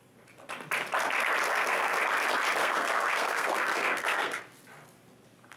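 Audience applauding, starting about half a second in, holding for about three and a half seconds, then dying away.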